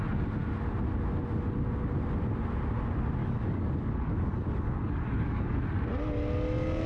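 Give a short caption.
C5 Chevrolet Corvette's 5.7-litre V8 through a Corsa exhaust and long-tube headers, running at highway speed under heavy wind and road noise.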